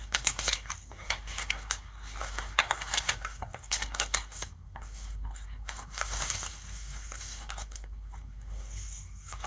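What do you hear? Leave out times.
Glossy Vogue magazine pages handled by hand: turned, smoothed and rubbed, giving irregular bursts of paper rustling and crinkling.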